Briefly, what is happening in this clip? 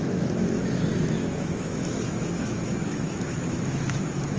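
A small engine running steadily with a low, even drone.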